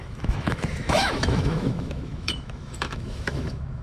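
Zipper of a soft-sided fabric suitcase being pulled open, with a short rasping zip about a second in. Scattered clicks and knocks follow as the lid is flipped open and the contents are handled.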